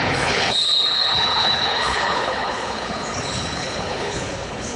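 Sneakers squeaking on a hardwood gym floor: many short, high squeals at different pitches over the steady din of a large gym.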